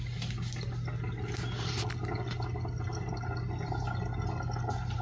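Water faintly dripping and trickling into the internal hot-water tank of a BUNN Speed Brew Elite (CSB2) coffee maker as the tank fills during first set-up, in small irregular drips, over a steady low hum.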